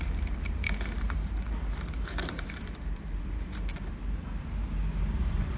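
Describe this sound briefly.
Coins clinking against each other and the glass bowl as a sun conure picks through them with its beak: irregular sharp clinks, a few louder ones standing out.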